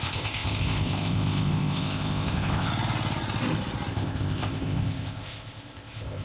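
Motorcycle engine running close by, then fading away about five and a half seconds in.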